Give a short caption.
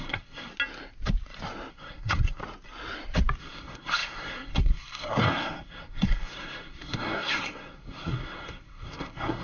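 Hand digging tools working at soil, tree roots and rock: irregular knocks, some heavy low thuds, and scraping.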